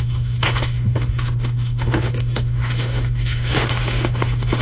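Paper banknotes rustling and crinkling as a stack of dollar bills is handled, with scattered light taps and a slightly louder pair of taps a little before the end. A low steady hum sits underneath.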